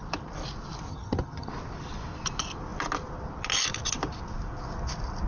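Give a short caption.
Scattered light clicks and short scrapes of tools and parts being handled.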